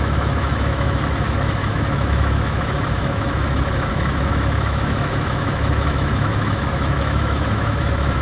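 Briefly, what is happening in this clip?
Diesel engine of a 2007 Sterling LT9500 vacuum truck idling steadily.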